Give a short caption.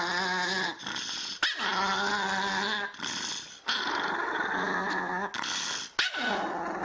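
A Pomeranian growling and yapping over and over.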